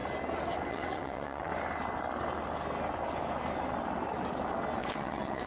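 Steady drone of aircraft engine noise over an air-show crowd's chatter, with a single sharp click about four and a half seconds in.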